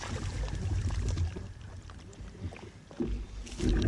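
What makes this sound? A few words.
water splashing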